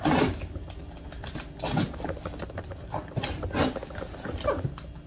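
Fingers picking at and peeling packing tape on a cardboard box, heard as a few short scratchy rips and clicks spread through the moment.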